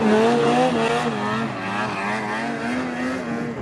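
Snowmobile engine running under throttle through deep powder, its pitch rising and falling as the rider works the slope, growing somewhat fainter toward the end.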